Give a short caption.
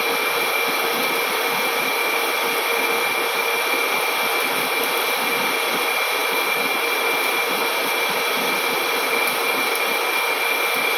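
Several short metallic clinks and knocks.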